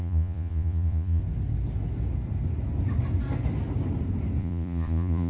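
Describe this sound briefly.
Steady low rumble of a train, with faint voices in the background.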